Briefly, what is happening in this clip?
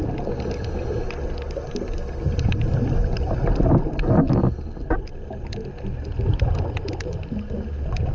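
Underwater sound of scuba diving.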